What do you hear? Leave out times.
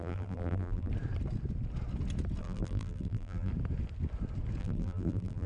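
Wind buffeting the microphone of a handlebar-mounted action camera on a mountain bike riding fast down a rocky gravel trail, with tyres crunching over stones and the bike rattling in many short knocks.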